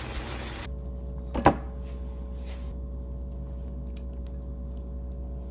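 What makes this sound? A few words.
knock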